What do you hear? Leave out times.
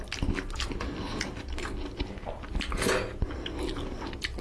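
Close-miked wet chewing and lip-smacking of a mouthful of rice and chicken curry, a quick run of short clicks, with fingers squelching rice into gravy on a steel plate.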